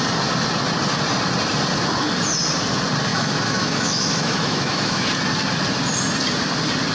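Outdoor forest ambience: a steady background hiss, with a bird repeating a short, high call that steps down in pitch, about five times.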